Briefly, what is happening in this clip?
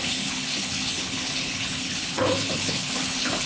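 Wooden spoon stirring in a stainless steel stockpot, knocking against the pot's sides at irregular intervals.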